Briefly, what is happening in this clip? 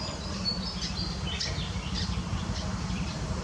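Outdoor ambience: a steady low rumble under a high insect-like hiss, with a few short high chirps scattered through.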